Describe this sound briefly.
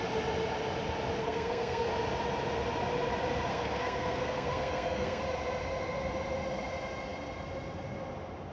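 Hokuriku Shinkansen high-speed train pulling out of the station: its traction motors whine in a slowly rising pitch as it gathers speed, over a steady rush of the passing train.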